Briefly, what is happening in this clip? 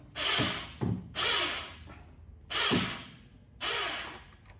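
Irregular metal clunks and knocks.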